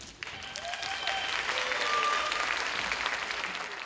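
Theatre audience applauding, starting about half a second in and fading out near the end, with a few faint voices calling out over the clapping.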